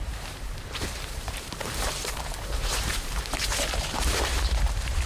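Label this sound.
reindeer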